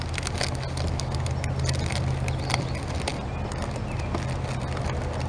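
Fishing tackle being rummaged through: irregular small clicks, taps and rattles of plastic tackle boxes and lures, over a steady low hum.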